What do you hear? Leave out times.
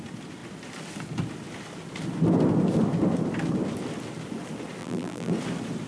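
Rolling thunder over steady rain.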